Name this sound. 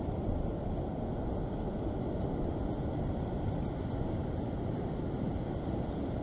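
surf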